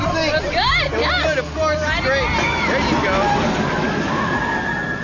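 Expedition Everest roller coaster on the move: riders' excited voices and shrieks over the rumble of the train. About halfway in the rumble fades and a steady high tone runs on until a sudden stop.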